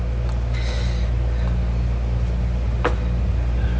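Steady low hum under faint handling noise, with one light click about three seconds in as small plastic and metal vape-mod parts are handled.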